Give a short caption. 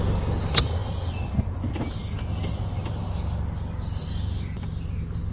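Bass boat's outboard motor idling steadily at low speed, a constant low hum, with a few light clicks.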